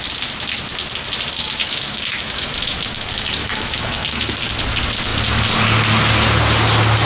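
Rain falling, a dense patter of drops hitting hard surfaces. In the last couple of seconds a low steady rumble builds under it.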